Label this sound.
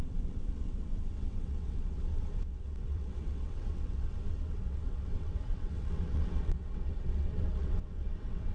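freight train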